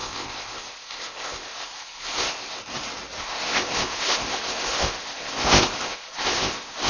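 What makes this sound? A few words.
clothing rustle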